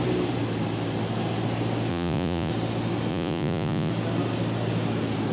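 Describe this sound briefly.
Light training plane's engine and propeller droning steadily, heard inside the cabin on the landing approach.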